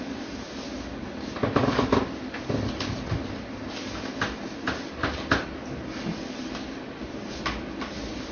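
Handling noise of a person shifting on an old trunk and moving her legs onto its lid: a cluster of knocks and rustling about one and a half seconds in, then a few short sharp clicks and creaks later on.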